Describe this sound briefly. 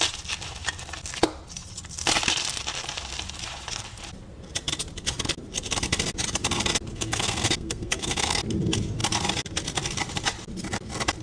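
Dyed gym chalk blocks crushed and crumbled between the hands.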